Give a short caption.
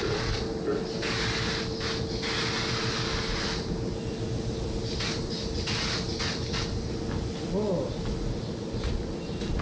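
Hose-fed spray gun hissing as it sprays a foam sculpture.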